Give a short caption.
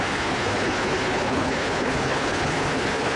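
Mexico City Metro train noise at the platform.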